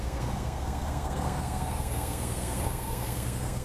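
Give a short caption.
Race truck's turbodiesel engine heard onboard under racing load: a steady deep drone with a high whistle that rises and falls several times as the throttle opens and closes.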